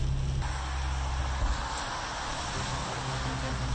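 Inside a Toyota FJ Cruiser driving in heavy rain: a steady low drive drone that fades out about one and a half seconds in, with an even wet hiss of rain and tyres on the wet road coming in about half a second in.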